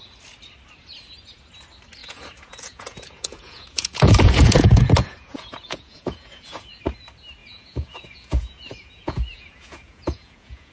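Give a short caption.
Small birds chirping faintly in the background.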